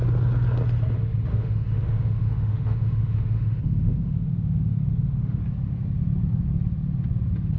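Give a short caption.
Toyota Prado 120-series engine running steadily under load on an off-road climb.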